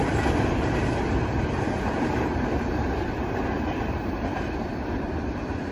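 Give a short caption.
Freight train wagons rolling along the rails, the noise of wheels on track slowly fading as the train draws away.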